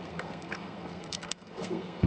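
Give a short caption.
Light metallic clicks and clinks of steel roller rocker arms being handled and snapped onto their hydraulic lifters in an open diesel cylinder head. A handful of sharp clicks come at irregular moments over a faint steady hum.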